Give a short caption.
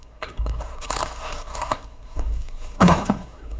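A 2018-19 SPX hockey card pack being torn open, its foil wrapper ripping and crinkling in a run of irregular bursts.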